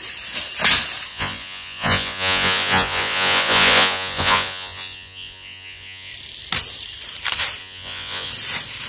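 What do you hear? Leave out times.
Rustling through ferns and leaf litter.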